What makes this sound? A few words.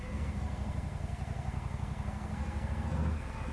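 motorcycle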